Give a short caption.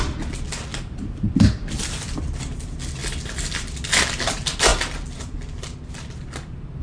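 Trading-card packs being handled and opened by hand: irregular rustling and crinkling of the pack wrappers, with sharp clicks of cards and packs knocking and sliding against each other.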